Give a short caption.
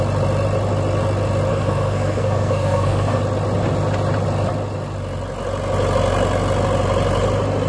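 Diesel tractor engine running steadily.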